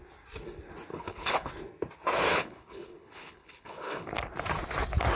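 Irregular scrapes and rustles of a climber's clothing and shoes rubbing against sandstone while squirming through a tight horizontal offwidth slot, with a few sharp clicks in the second half.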